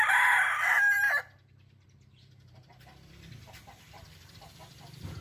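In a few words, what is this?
rooster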